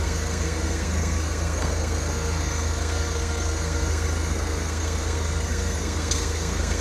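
Forklift engine idling: a steady low hum.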